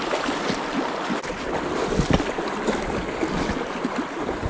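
Fast, swollen creek current rushing steadily, with small crackles running through it.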